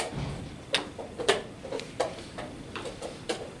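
Irregular sharp clicks and light knocks, about two a second, from chess pieces being set down and chess clock buttons being pressed at several boards in a playing hall.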